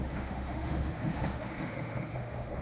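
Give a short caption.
A boat's engine running steadily while under way, with the rush of water from its wake.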